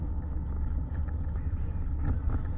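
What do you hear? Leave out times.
Car driving steadily, heard from inside the cabin: a constant low drone of engine and tyres on the road, with a few short knocks from bumps in the surface.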